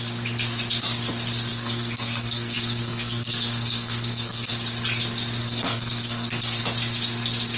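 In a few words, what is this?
spoon and bowl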